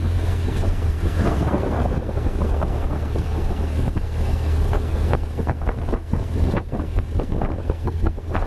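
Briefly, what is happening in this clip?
Motorized rickshaw's engine running steadily while riding through city traffic.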